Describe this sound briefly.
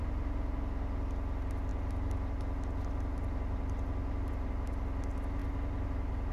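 A steady low machine hum, like an idling engine.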